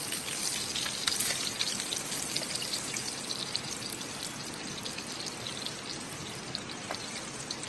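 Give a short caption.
Water pouring and splashing off a cutting board of greens into a shallow, running stream, with the river flowing steadily.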